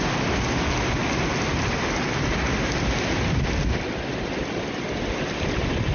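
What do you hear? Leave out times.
Heavy rain pouring onto a flooded paved yard: a steady hiss of falling rain and splashing water.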